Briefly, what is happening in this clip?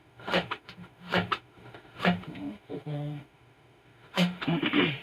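Cleaver chopping through a carrot onto a plastic cutting board: about six sharp knocks, unevenly spaced.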